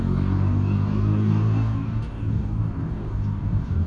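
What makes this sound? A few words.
birds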